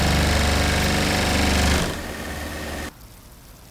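Vibratory plate compactor running on top of a vinyl sheet pile, driving it into the ground with a loud, steady vibrating drone. The drone eases about two seconds in and cuts off abruptly a second later, leaving only a faint hiss.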